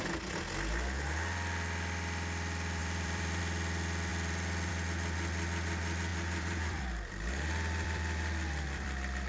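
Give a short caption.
Volkswagen T5's 2.0 TDI four-cylinder diesel cranking on the starter in rapid, even pulses.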